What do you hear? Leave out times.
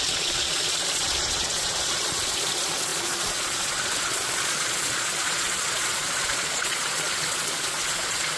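Creek water running and trickling over granite boulders and stones in a steady, even rush.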